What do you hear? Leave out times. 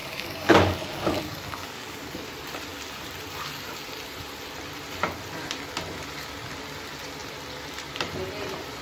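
Sliced onions sizzling in hot oil in a pan while a wooden spatula stirs them, scraping and knocking against the pan.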